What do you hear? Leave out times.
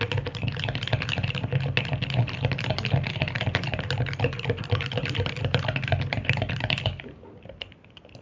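Metal teaspoon stirring fast in a small Turkish tea glass, clinking rapidly against the glass while sugar cubes dissolve in cold water.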